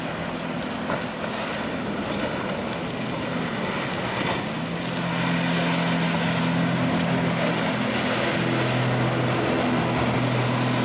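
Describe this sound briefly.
Surf and breaking waves rushing steadily. A small boat's outboard motor passes close through the swell.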